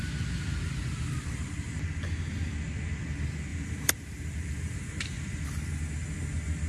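A steady low rumble, with one sharp click about three and a half seconds in as a golf club strikes the ball on a short 40-yard pitch shot.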